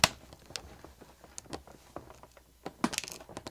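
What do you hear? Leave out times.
Clear plastic toy packaging crinkling and rustling in irregular bursts as it is pulled and cut open with scissors, with a few thunks as the plastic doll case is handled.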